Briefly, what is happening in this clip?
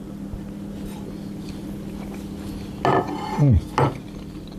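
A man eating a pancake, with a steady low hum underneath.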